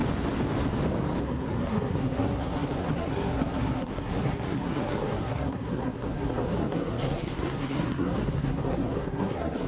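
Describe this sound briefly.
BMW F800GS parallel-twin engine running at steady high revs at highway speed, its note shifting slightly a few times, with heavy wind noise rushing over the microphone.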